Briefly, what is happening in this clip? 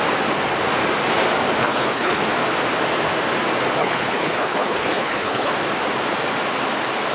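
Ocean surf breaking and washing over a rocky shoreline.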